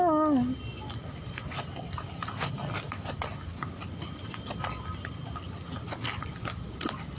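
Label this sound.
vocal call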